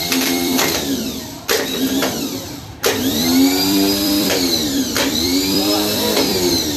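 Swaraj tractor starter motor run off a battery with no load, whirring in three runs, each switched on with a sharp click. The first two are short and the last is longer, its pitch swinging up and down. It is a bench test of the cleaned starter, which spins freely and is judged to be working properly.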